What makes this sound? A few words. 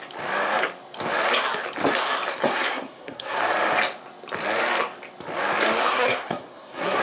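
immersion blender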